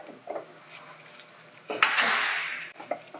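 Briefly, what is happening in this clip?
Steel transmission gears and a shift collar from an NV4500 five-speed clinking and clattering against each other and the workbench as they are handled.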